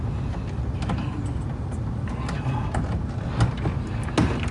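Scattered light plastic clicks and taps as a wiring connector and its retaining tab are worked loose by hand from the radiator cooling-fan shroud, with one sharper click near the end.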